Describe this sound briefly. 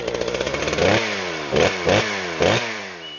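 A few faint bird chirps.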